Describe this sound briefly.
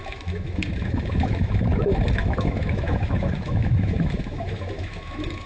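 Scuba diver's breathing through a regulator, heard underwater through a GoPro housing.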